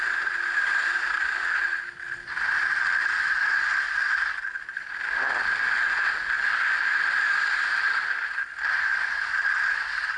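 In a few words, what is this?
skis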